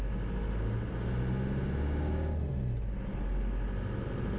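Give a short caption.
Cummins 4BT four-cylinder turbo diesel in a Ford F-150 pickup running under way, heard from inside the cab. The engine note shifts up and down in pitch a few times as the truck is driven.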